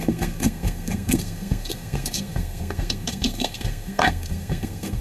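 Light irregular clicks and scratches as a small flux brush dabs on a thin metal piece held in an alligator clip, with one sharper tap past the middle, over a low steady hum.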